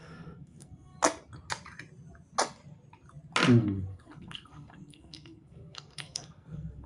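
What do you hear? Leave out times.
Sharp sucking slurps as a person sucks the meat out of small rice-field snail shells, with chewing between them.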